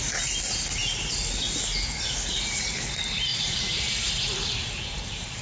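Forest ambience: faint birds and insects over a steady hiss, with footsteps rustling through dry leaf litter now and then.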